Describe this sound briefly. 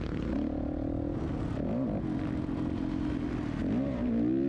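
Motocross dirt bike engine running hard. Its pitch rises and falls again and again as it revs up and backs off, over a constant low rumble.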